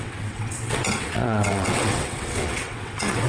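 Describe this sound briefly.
Metal spoon stirring a thin sauce in a metal bowl, with a few sharp clinks of spoon against the bowl spread through.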